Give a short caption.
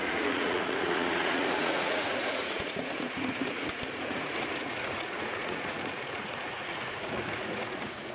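OO gauge model locomotive running along the layout track: a steady rumble of wheels and motor with fine rail clicks.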